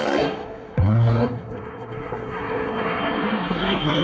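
An A-10 Warthog's GAU-8 Avenger 30 mm Gatling gun on a strafing run, heard as two short, loud bursts about a second apart: a sharp crackle as the rounds hit the target, then the gun's own low BRRRT arriving. After that the jet noise of the A-10's twin TF34 turbofans rises, with a high whine that falls in pitch as the aircraft passes.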